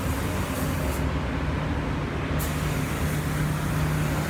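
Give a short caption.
Compressed-air paint spray gun hissing while spraying car body panels, over a steady low hum and rush of air.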